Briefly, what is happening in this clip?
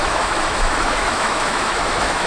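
Creek water running steadily over rocks in a shallow riffle.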